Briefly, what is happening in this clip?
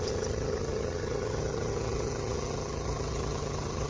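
Small fishing boat's engine running steadily with a low drone.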